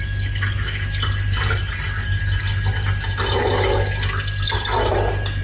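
The last of the water dribbling and dripping from a plastic measuring jug into an electric kettle: a few faint, scattered splashes and drips.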